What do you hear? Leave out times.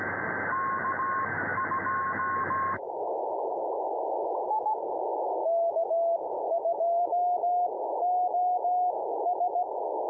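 Elecraft K3S shortwave receiver on the 40-metre amateur band: wideband band-noise hiss with faint Morse code (CW) signals beeping on and off.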